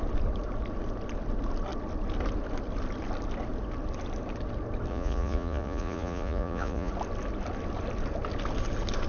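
Wind rumbling on the camera microphone and small waves lapping at a rocky shore, with a baitcasting reel being cranked in a steady retrieve and a faint steady whine throughout.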